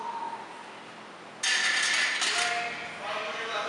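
A loaded barbell is set back into the steel hooks of a squat rack: a sudden metallic clatter with the plates rattling, about one and a half seconds in, then a second clank and some ringing.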